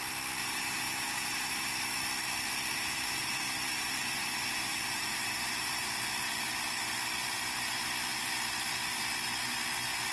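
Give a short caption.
Carsun cordless battery tyre inflator running steadily as its small electric compressor pumps air into a small wheel's tyre.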